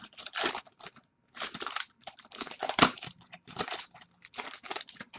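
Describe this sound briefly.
Trading card pack wrapper being torn open and crinkled by hand.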